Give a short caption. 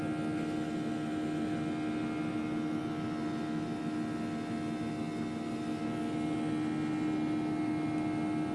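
Cabin noise of a Boeing 737 climbing after takeoff: the CFM56 turbofan engines give a steady drone with a hum of several steady tones over rushing air.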